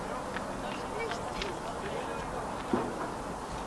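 Indistinct distant voices over steady open-air ambience at a soccer field, with one short knock about three seconds in.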